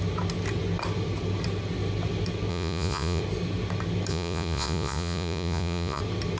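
Combination wheels of a key safe lock box being rolled by thumb, giving small irregular clicks as the wheels step through their numbers, a few of them sharper, over a steady low hum.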